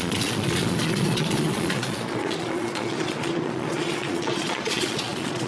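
Scattered plastic clicks and creaks as the empty airbox of a Land Rover Freelander 2 is gripped and pulled upward against its rubber mounts. A steady hum sits in the background from about one and a half seconds in until near the end.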